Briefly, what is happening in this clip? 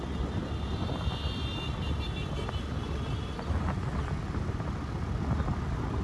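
City road traffic with engines and tyre noise.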